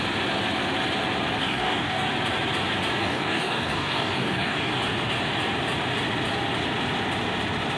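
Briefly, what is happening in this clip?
Combine harvester running steadily as it cuts and threshes paddy rice: a loud, even mechanical drone of engine and threshing gear.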